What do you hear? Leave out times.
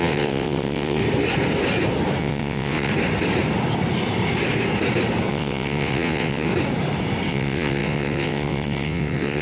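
Freight wagons rolling past on the rails: a steady rumble with repeated clickety-clack of wheels over rail joints.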